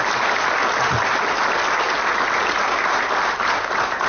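Large seated audience applauding: a steady, dense patter of many people's hand claps.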